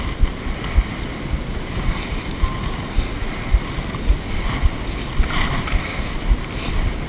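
Outdoor wind noise rumbling on the microphone, with irregular low thumps every half second to a second.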